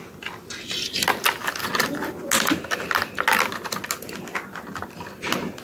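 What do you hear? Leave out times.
Scissors snipping the clear plastic ties that hold a doll in its packaging, with the plastic tray being handled: a string of sharp, irregular clicks and snips.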